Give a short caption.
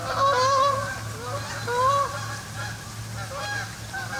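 A flock of geese honking continuously, many calls overlapping at once.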